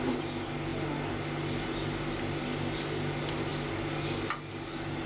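Metal spoons clicking and scraping lightly on a non-stick frying pan as a cooked gram-flour crepe is rolled up. There are a few soft clicks and one sharper click about four and a half seconds in, over a steady low hum.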